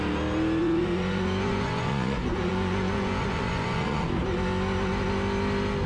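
Ford XE Falcon race car's engine heard from inside the stripped cabin, climbing in pitch under acceleration, with sharp breaks in pitch about two and a half and four and a half seconds in, as at gear changes.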